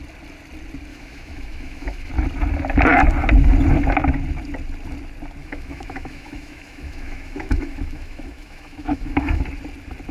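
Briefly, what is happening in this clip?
Water rushing and splashing along a sailboat's hull under way, with occasional knocks and thumps.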